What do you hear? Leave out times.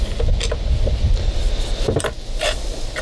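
Clinks, clicks and knocks of a binnacle control box's metal cover and housing being handled and taken off.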